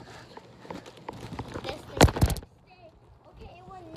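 Thumps of people jumping on a trampoline, with a quick cluster of loud thumps a little past halfway and lighter knocks around it. Faint voices sound in the background.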